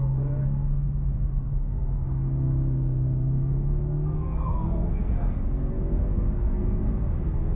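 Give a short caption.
Audi S3's turbocharged 2.0-litre four-cylinder pulling hard under acceleration, heard from inside the cabin. Its note climbs steadily.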